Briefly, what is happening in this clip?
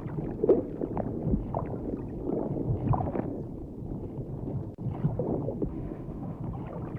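Muffled water sloshing and gurgling.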